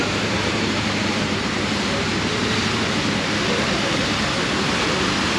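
Plaza fountain jets splashing steadily into their basin, a continuous rush of water, with the murmur of people's voices underneath.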